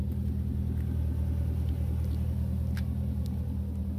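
2009 Chevrolet Corvette's 6.2-litre LS3 V8 idling steadily, with one faint click about three seconds in.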